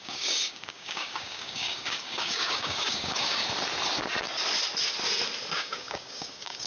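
Rustling and clicking handling noise from an angler working a short ice-fishing rod while fighting a lake trout. The clicks come thick and fast from about two and a half seconds in.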